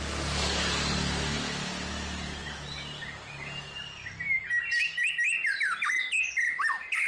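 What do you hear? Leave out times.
White-rumped shama singing in a cage.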